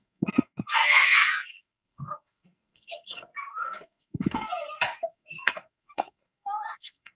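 Scattered, chopped-up fragments of voices and small clicks coming through a video-call connection, with a short breathy hiss about half a second in.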